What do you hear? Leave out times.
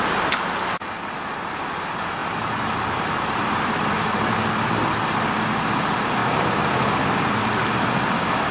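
Steady road-vehicle noise: engines running and traffic rumbling, with no distinct single event.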